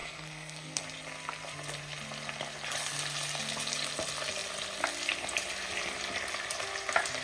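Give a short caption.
Beef chunks and sliced onions sizzling in hot oil in an enamelled cast-iron Dutch oven, stirred with a wooden spoon.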